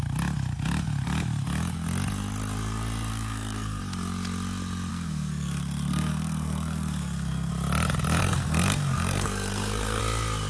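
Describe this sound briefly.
Small dirt bike engine revving up and down repeatedly as the bike is ridden through thick mud.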